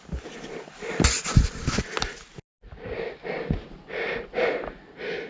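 A hiker's heavy breathing and footsteps on a mountain trail. The sound breaks off briefly about halfway through, then goes on as a run of short, rhythmic puffs of breath.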